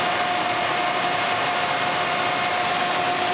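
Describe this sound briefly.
Steady machine-shop machinery noise: an even mechanical rush with a constant mid-pitched whine, and a lower hum that comes and goes.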